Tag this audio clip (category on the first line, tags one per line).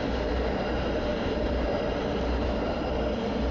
Sound effects > Vehicles
Finland
Public-transport
Tram